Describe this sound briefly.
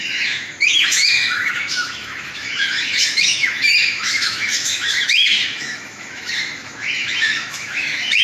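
Cockatiels calling: raspy squawks and chirps come thick and nearly nonstop for the first two-thirds.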